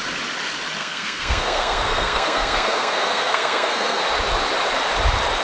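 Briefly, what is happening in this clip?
Shallow, rocky brook flowing over stones: a steady rushing of water.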